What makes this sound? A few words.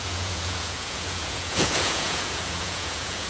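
gunpowder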